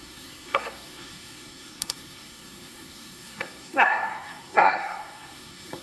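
A dog barking twice, short and loud, near the end, after a single softer bark about a second in; a sharp double click of utensils sounds about two seconds in.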